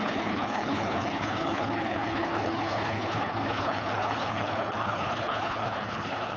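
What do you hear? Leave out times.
Claas Lexion combine harvester running as it harvests maize.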